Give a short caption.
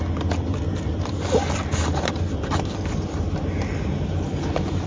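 Cardboard box of markers being handled.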